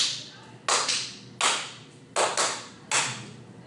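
Hand claps, about eight in an uneven rhythm, some in quick pairs, each with a short echo after it.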